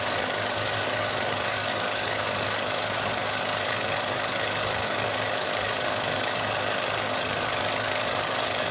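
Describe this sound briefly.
Steady mechanical running sound with an even clatter, like a film projector, at an unchanging level throughout.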